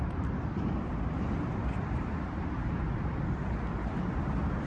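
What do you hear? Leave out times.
Steady low rumble of road traffic, an even wash of noise with no distinct events.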